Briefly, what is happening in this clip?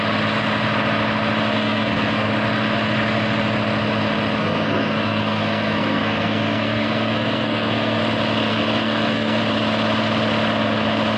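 1969 John Deere WA-14 four-wheel-drive tractor's diesel engine running steadily under load, pulling a 12-bottom plow. It grows slowly louder as the tractor comes closer.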